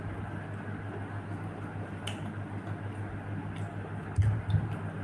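Handling noise: two dull thumps close to the microphone about four seconds in, as hands reach right up to the recording phone, over a steady low hum. A single faint click comes about two seconds in.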